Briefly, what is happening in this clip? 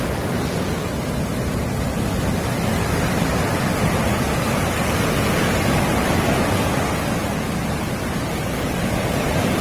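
Ocean surf breaking and washing up onto a sandy beach.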